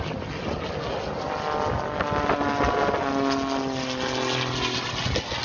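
Propeller-driven aerobatic display plane flying a low pass, its engine and propeller note falling steadily in pitch as it goes by, loudest in the middle of the pass.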